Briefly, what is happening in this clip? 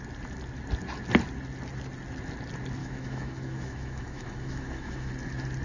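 Pot of chicken in broth boiling, a steady low bubbling over a constant low hum.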